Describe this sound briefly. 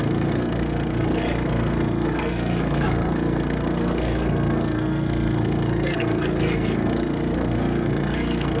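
A small engine running steadily at an unchanging speed, loud and even throughout, with voices heard over it.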